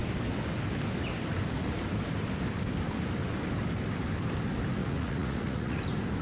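Shallow creek running over its bed: a steady, even rush of flowing water.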